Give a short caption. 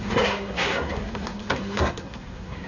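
Rear-loader hopper of an electric garbage truck compacting bags.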